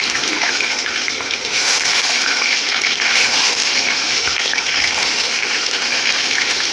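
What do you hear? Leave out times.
Tofu deep-frying in hot oil in a wok.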